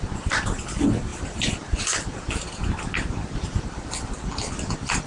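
Construction paper being folded and creased by hand: irregular crisp crinkles and small taps.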